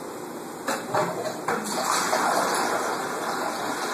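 A few faint short sounds, then water starts running steadily through a siphon hose into a bucket about two seconds in, as the siphon drains the reef vase.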